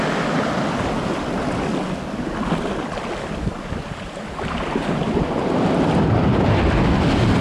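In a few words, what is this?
surf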